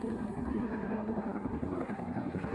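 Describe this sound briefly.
Two-bladed Bell 205/212 (Huey-family) helicopter flying past on approach, its main rotor beating in a fast, steady thump along with the turbine's whine.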